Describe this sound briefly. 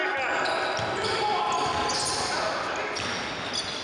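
Basketball game in a reverberant sports hall: a ball bouncing on the wooden court, short high squeaks of sneakers, and players' shouts.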